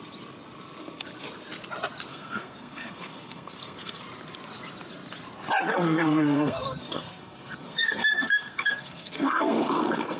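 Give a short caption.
Dogs barking and yelping during rough play.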